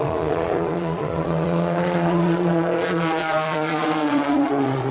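Engines and propellers of two aerobatic planes, an Extra 300 and an MXS, flying in close formation. Their engine notes shift in pitch as the planes come through the loop, and a harsh propeller rasp swells about three seconds in.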